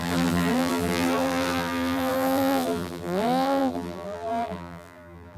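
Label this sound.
snowmobile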